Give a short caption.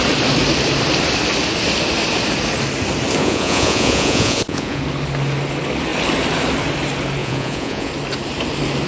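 Steady rush of sea surf mixed with wind on the microphone.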